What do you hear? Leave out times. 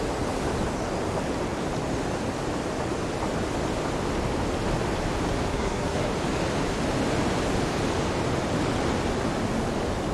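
Steady storm ambience: an even, unbroken rush of rain and wind.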